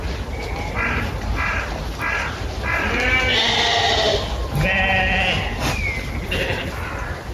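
Zwartbles sheep bleating, faint: a run of short, wavering bleats, then two louder, longer bleats in the middle and a few weaker ones after.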